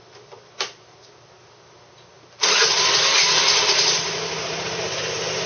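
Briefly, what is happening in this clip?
A few light clicks.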